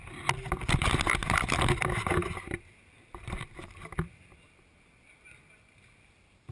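Sounds of an indoor football game on artificial turf, heard from pitch level: a couple of seconds of loud scuffling, thuds and player voices, some fainter knocks after, and a sudden loud noise just at the end as a player kicks the ball close by.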